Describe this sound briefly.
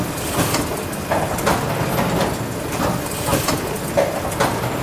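Book-binding machinery running: a steady hum.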